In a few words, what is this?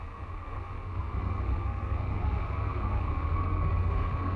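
motorcycle engine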